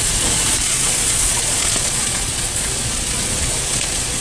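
Ribeye steaks searing on the hot grates of a gas grill: a steady sizzle with a few small pops and crackles.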